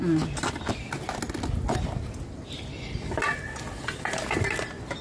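Tableware clinking during a meal: scattered light clicks and knocks of spoons against bowls and pots, with a sharper clink about three and a half seconds in.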